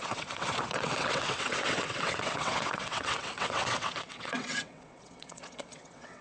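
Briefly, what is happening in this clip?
Kitchenware handled.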